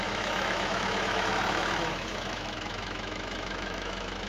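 Old Land Rover's engine idling with a steady low throb, with a louder rushing noise over it that eases off about one and a half seconds in.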